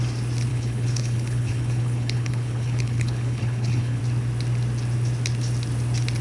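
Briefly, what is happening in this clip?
Budgie cracking and husking seeds at a seed cup.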